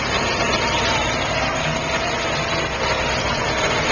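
Humvee running under way over snowy ground, a loud steady engine and road rumble with a faint steady whine over it.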